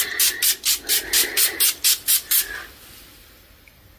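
Perfume atomizer pump sprayed into the air in about ten quick hissing puffs, roughly four a second, stopping a little under three seconds in.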